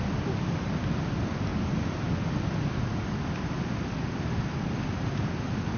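Steady rush of flowing stream water, with a few faint crackles from a wood fire.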